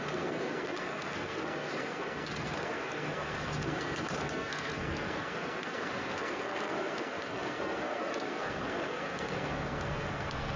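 Safari vehicle's engine running, heard from inside the cabin as a steady low rumble with small scattered clicks and rattles.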